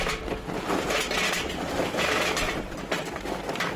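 Charcoal briquettes (B&B oak briquettes) pouring from the bag into a metal chimney starter. They make a continuous rattling clatter that comes in several surges.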